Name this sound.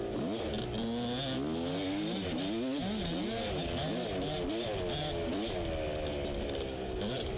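dirt bike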